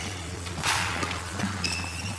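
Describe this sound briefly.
Badminton rally: a dozen or so sharp smacks of rackets hitting the shuttlecock, irregularly spaced.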